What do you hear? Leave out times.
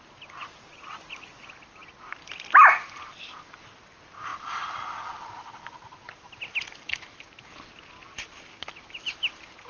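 Scattered short calls from a flock of feeding poultry, chiefly Muscovy ducklings peeping, among hens and adult Muscovy ducks. A few sharper sounds stand out.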